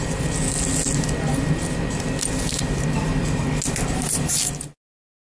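Kitchen knife cutting through raw jackfruit: a few faint sharp clicks and cuts over a steady low hum, stopping dead about four and a half seconds in.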